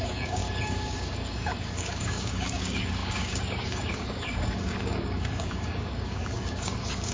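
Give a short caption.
Guinea pigs crunching and chewing hard pellets from their bowls, a dense, fast patter of little crunches.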